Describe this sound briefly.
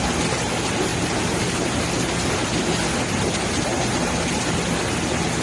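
Aquarium air-driven sponge filters running: a steady rushing of bubbling, moving water with a faint low hum underneath.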